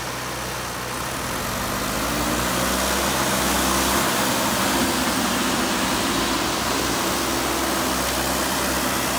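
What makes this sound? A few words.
backhoe loader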